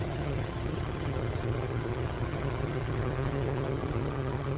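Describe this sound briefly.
Racing kart engine running hard under load, its pitch rising and falling as the kart accelerates and slows around the track.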